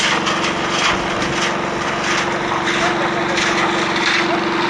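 Small engine of a concrete mixer running steadily, with repeated short scrapes and knocks from work on the site.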